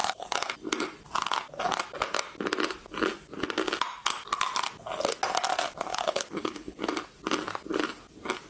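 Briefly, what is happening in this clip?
Dry chalk being bitten and chewed close to the microphone.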